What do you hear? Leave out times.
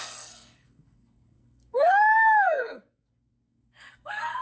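StyleWrap 4-in-1 dryer brush blowing air steadily through its curling barrel, a rushing hiss with a faint steady whine.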